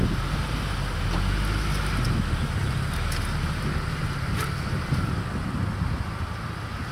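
UAZ Patriot SUV engine running at low, steady revs as the vehicle crawls through a ditch, with some wind on the microphone.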